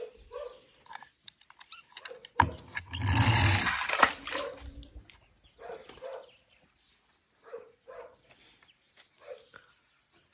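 A small die-cast toy bus splashing into a swimming pool about two and a half seconds in, a short loud splash that dies away over a second or two. Short faint yelps, like a small dog barking, come in pairs now and then.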